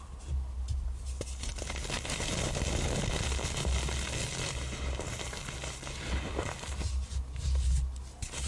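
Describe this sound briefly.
Crushing of compressed black iron oxide powder blocks: a dense run of irregular crunches and crackles as the blocks break and crumble into powder.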